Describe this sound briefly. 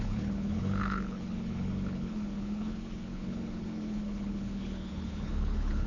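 Turbocharged Nissan Micra engine heard from inside the cabin, running at low revs with a rough, raspy pulsing, the sound of an exhaust leak from the turbo having come loose from the manifold.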